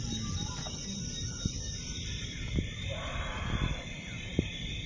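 A metal ladle clinks and scrapes in an aluminium pressure cooker while curry is served, giving a few sharp clinks, over a steady chorus of night insects.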